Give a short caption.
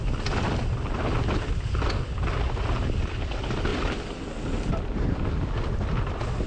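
Wind buffeting an action camera's microphone over the tyre rumble and clatter of a mountain bike rolling fast down a dirt trail, with frequent knocks and rattles from the bumps.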